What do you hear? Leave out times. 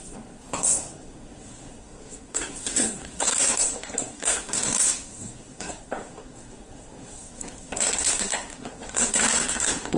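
Silicone spatulas scooping thick filling out of a glass bowl and pushing it into a plastic piping bag: irregular bouts of scraping, taps on the bowl and plastic rustling.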